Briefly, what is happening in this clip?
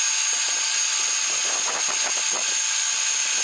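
Lodge & Shipley Model X metal lathe running under a steady turning cut, its tool reducing bolt stock to half-inch diameter. A steady high whine is heard throughout, with faint scattered ticks from the cut.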